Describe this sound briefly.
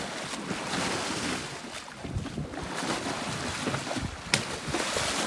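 African elephant splashing and wallowing in a shallow muddy waterhole: uneven sloshing and swishing of water that swells and fades.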